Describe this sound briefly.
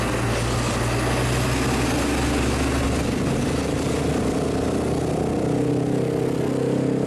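Heavy diesel trucks driving past close by: first the Isuzu FVR's engine with a deep, steady note.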